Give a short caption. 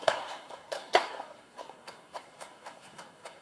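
Kitchen knife chopping on a wooden cutting board, mincing aromatics.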